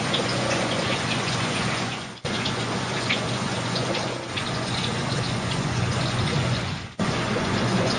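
Steady downpour of rain, with scattered sharp ticks of drops or hailstones striking nearby surfaces. The sound fades away twice, about two and a half seconds in and near the end, and each time cuts straight back in.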